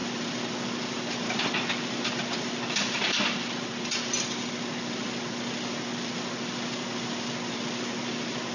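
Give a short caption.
A steady machine hum with two low tones.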